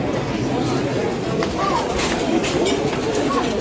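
Background chatter of a crowd of men at a livestock market, with a couple of short chirp-like calls and a few faint clicks about halfway through.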